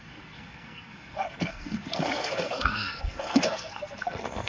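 Water splashing and dripping as a person climbs out of the water onto a narrow wooden boat, starting about one and a half seconds in, with a few knocks on the hull.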